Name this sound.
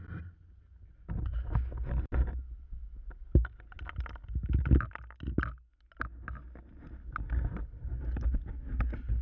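water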